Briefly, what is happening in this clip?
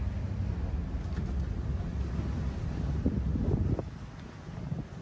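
Wind buffeting the microphone on a sailboat under way at sea, with the rush of waves in sloppy seas.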